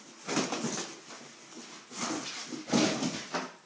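Cardboard rustling and scraping in several short bursts as a boxed appliance is pulled out of a cardboard shipping box. The sharpest, loudest scrape comes about three seconds in.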